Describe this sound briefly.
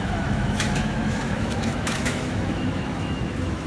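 Steady background rumble and hum of a busy rail station.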